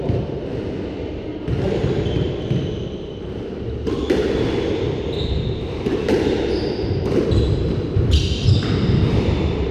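Squash rally: a hard rubber ball smacking off rackets, walls and the floor every second or two, echoing in the enclosed court, with short squeaks of court shoes on the wooden floor.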